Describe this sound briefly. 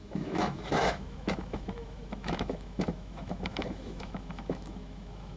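Camera being picked up and repositioned: handling noise of knocks, clicks and rustles on the microphone.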